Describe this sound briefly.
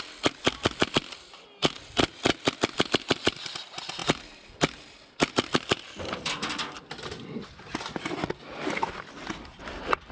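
Airsoft guns firing in rapid bursts of sharp snapping shots, several runs of them with short pauses between.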